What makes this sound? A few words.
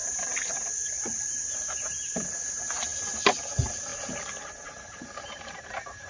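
hiss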